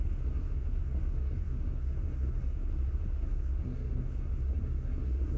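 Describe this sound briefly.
Steady low rumble of a double-decker bus heard from on board, the bus standing or creeping in a traffic queue.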